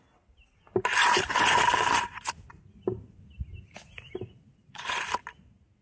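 Rustling, scraping contact noise on an action camera's microphone as it is jostled in the grass: a long burst about a second in and a shorter one about five seconds in, with a few light knocks between.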